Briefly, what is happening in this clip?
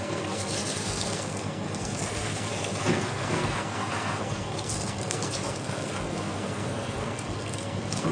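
Water spraying from a hose and splashing over a window air conditioner's coil, fan motor and base tray, with a steady low hum underneath.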